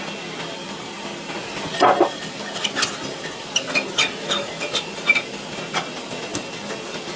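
Kitchen dishware being handled: a sharp double knock about one and a half seconds in, then a string of light clicks and clinks of dishes over the next few seconds.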